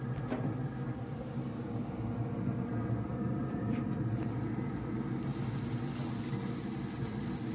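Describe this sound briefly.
Traeger pellet grill's fan running with a steady hum while the lid is open, with a few sharp clicks of a spatula on the metal grate.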